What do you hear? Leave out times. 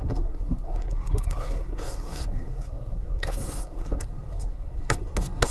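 Metal spoons clinking and scraping against steel trays in frequent irregular clicks as rice is scooped up, with chewing and a low steady rumble underneath.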